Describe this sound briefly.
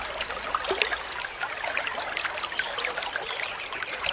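Stream water running steadily.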